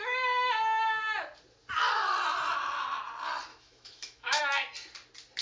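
A woman's drawn-out wavering cry, then a loud noisy stretch of about a second and a half that starts suddenly, then short bursts of laughter.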